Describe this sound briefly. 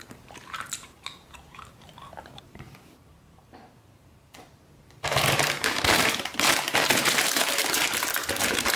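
Plastic-foil instant noodle packet crinkling and crackling as it is handled, opened and crumpled, with the dry noodle block pulled out; the crinkling comes in several loud spells with short pauses, after a quieter start of faint clicks.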